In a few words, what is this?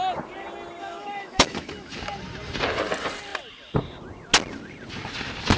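gunfire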